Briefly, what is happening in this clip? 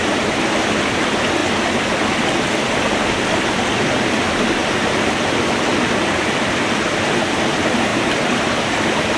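A stream running steadily.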